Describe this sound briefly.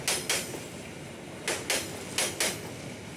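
Wheels of passing K3 economy passenger coaches clattering over rail joints.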